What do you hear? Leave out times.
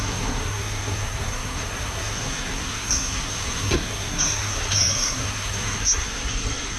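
Birds chirping: short, high single notes scattered through, over a steady low rumble.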